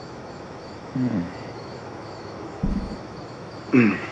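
Crickets chirping steadily in the background, with a brief voice sound falling in pitch about a second in and again near the end, and a short low thump about three seconds in.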